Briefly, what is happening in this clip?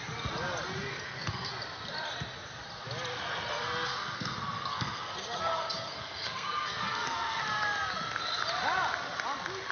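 Busy gym during a basketball game: many voices of spectators and players talking and calling out over one another.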